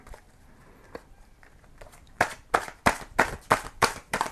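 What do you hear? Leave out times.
A deck of Osho Zen Tarot cards being shuffled by hand.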